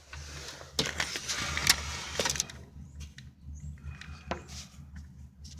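Car engine running with a steady low rumble, heard up close under the car. About half a second in comes a loud burst of scraping and rattling that lasts about a second and a half, with scattered knocks after it.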